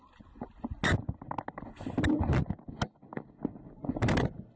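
Loud irregular splashes and knocks of water hitting a 360 camera held close to the water's surface, in several sudden bursts, the longest just past four seconds in.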